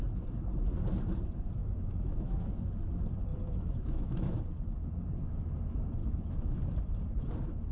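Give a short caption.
Engine and road noise of a moving coach bus heard inside the passenger cabin: a steady low rumble.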